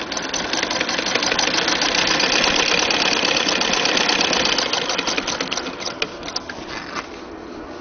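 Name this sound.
sewing machine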